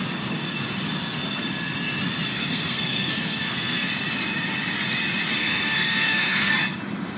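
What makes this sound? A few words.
freight train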